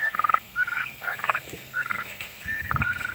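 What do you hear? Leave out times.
Young Narragansett turkeys calling, a steady stream of short high calls one after another.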